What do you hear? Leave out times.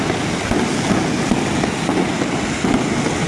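Aerial fireworks barrage.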